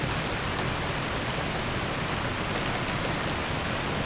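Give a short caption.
Steady rain, an even hiss that holds the same level without breaks or changes.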